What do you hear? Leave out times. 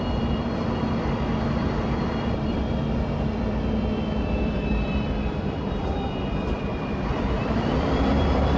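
Inside a 1999 Mercedes-Benz O405NH city bus on the move.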